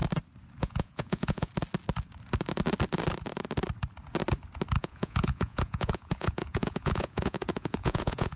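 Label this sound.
fireworks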